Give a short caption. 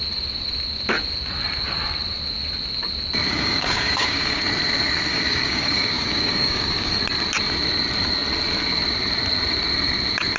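Crickets singing in a steady, high-pitched chorus.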